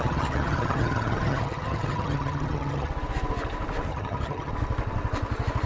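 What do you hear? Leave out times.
Royal Enfield Classic 350's air-cooled single-cylinder engine running steadily as the motorcycle is ridden over a rough, stony dirt track.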